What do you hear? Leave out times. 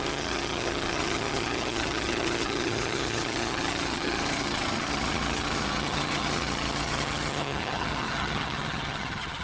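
Small gas engine of a Woodland Mills HM126 portable band sawmill running steadily at full speed while the blade cuts a log.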